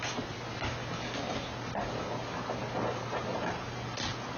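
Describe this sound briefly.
Kittens' paws and claws tapping and scratching on a cardboard box and a magazine as they play-fight: a handful of sharp, irregularly spaced clicks with softer scuffles between, over a faint low hum.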